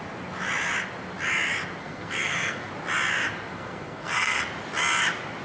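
A crow cawing six times, about one caw a second, the last two caws the loudest.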